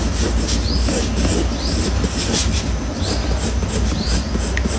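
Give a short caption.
Coloured pencil scratching on sketchbook paper in many short, irregular strokes, over a low steady hum.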